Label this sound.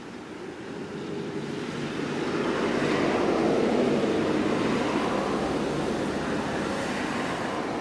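vehicle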